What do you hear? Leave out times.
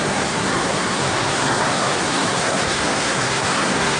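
Steady rush of water pouring down a narrow rock chute of a waterfall cascade and splashing into the pool below.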